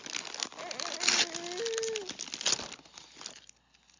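Gift wrapping paper being torn and crumpled by small hands, crinkling in quick irregular bursts that die down about three seconds in.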